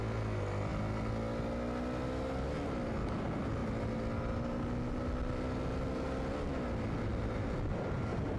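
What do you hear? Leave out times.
Police motorcycle's engine, heard from the bike under hard acceleration, its pitch climbing through each gear and dropping back at every shift, over heavy wind rush on the microphone.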